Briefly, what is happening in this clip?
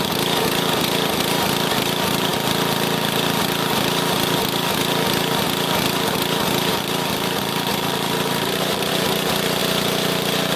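Small petrol engine of a towable hydraulic log splitter running steadily and loudly.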